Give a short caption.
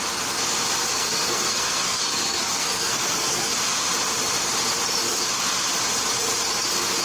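Milling machine running.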